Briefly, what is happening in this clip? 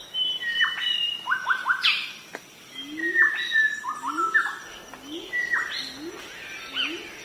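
Birds chirping.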